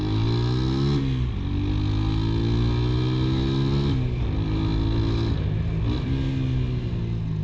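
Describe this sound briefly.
A small motorcycle's engine under way, its pitch climbing as it pulls through each gear and dropping at each shift, over and over.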